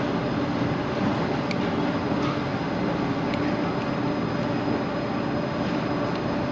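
Steady background hum and rumble, with a few faint clicks of a screwdriver working the screws of a terminal block.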